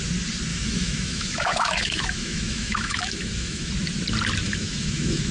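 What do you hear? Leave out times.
Water trickling and sloshing in a water-filled inflatable boat.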